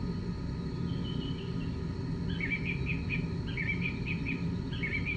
Helsinki Airport (HEL), Vantaa, Finland - Smoking room
Waiting for flight to Reykjavik, smoking room with artificial nature ambience. (XY, Sony PCM D50)